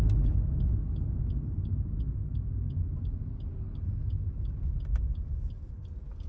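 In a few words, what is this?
car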